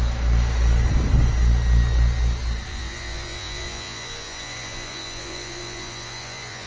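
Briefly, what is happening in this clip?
ESky KOB radio-controlled electric helicopter flying, its motors and rotors giving a steady high-pitched whine.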